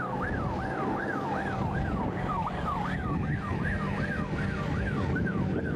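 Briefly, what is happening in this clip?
A few soft sustained tones.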